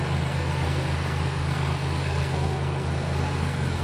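Tractor diesel engines running hard under full load in a tug-of-war pull, a steady low drone that does not let up.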